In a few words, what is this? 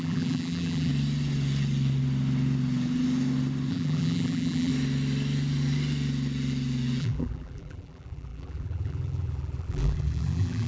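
SUV engine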